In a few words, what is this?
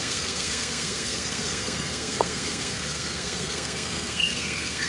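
bird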